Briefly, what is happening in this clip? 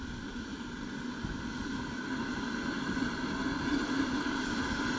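Small gas-turbine engine of a radio-controlled MD-600N scale helicopter starting and spooling up to ground idle.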